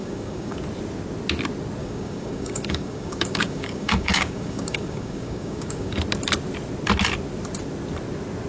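Scattered computer keyboard keystrokes and mouse clicks in small clusters, the loudest about four seconds in and again about seven seconds in, over faint room tone.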